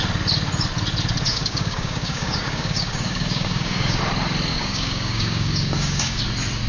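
A small motorbike engine running steadily close by, with birds chirping in short high notes over it.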